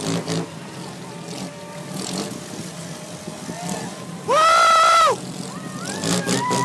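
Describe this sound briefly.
Ford Model T speedsters' four-cylinder flathead engines revving up and down on the track, the pitch rising and falling several times.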